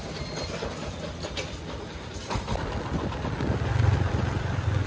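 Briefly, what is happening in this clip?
The 24-horsepower diesel engine of a sand-laden công nông truck chugging as it drives.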